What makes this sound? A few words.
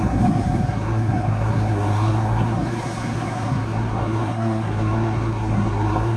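diesel engine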